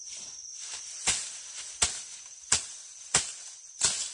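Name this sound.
chopping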